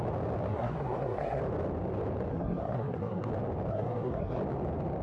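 Three Pratt & Whitney JT8D-17R turbofans of a Boeing 727-200 freighter running at takeoff power during the takeoff roll, a loud, steady, deep jet noise. Gusty wind buffets the microphone.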